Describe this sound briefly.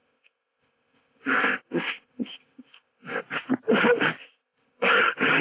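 A man sobbing and gasping on a 911 call recording.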